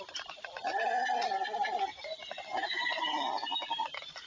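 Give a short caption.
White stork chick giving a series of drawn-out, wavering distress cries.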